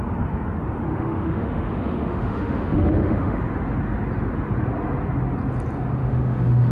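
Steady outdoor background rumble, with a low hum that swells toward the end.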